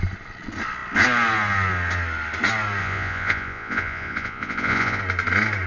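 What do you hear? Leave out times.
Yamaha YZ250 two-stroke dirt bike engine.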